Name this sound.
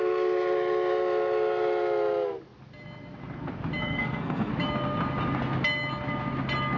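train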